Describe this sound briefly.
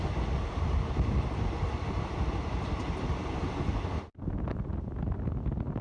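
Express passenger train running along the track, heard from on board: a steady rumble of the coach's wheels and running gear, with wind buffeting the microphone.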